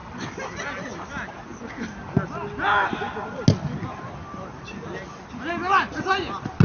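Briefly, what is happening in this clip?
Football match on an artificial pitch: players' scattered shouts carry from across the field, with several sharp thuds of the ball being kicked.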